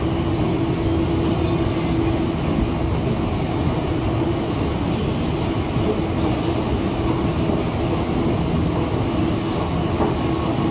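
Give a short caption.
Mitsubishi Electric escalator with metal steps running steadily upward under a rider: an even low rumble with a constant hum.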